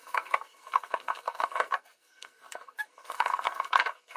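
A hand-turned stone wet grinder (aattukal): the cylindrical stone pestle rolls and scrapes round the stone basin, grinding moong dal with a fast, gritty rattle of many small strokes. It stops for about a second midway, then starts again.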